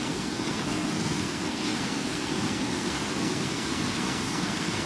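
Steady rushing noise of airflow over a small fixed-wing FPV plane, heard through its onboard camera in flight.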